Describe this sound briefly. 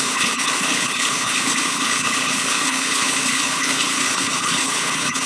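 Small Tecumseh engine on a Snapper Comet riding mower running steadily at a constant speed.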